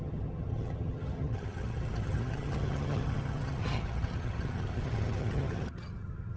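A car engine idling, heard as a steady low rumble with street noise, growing heavier about six seconds in.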